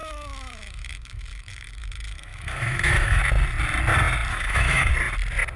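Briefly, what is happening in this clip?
A snowboarder yelling while riding powder.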